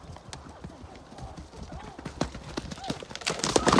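A horse's hoofbeats on turf coming closer, faint at first and growing louder, ending in a sharper knock as the horse reaches the jump.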